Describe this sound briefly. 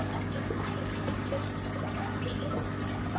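Indoor Buddha statue water fountain running: water pouring and splashing steadily into its basin, with a steady low hum under it.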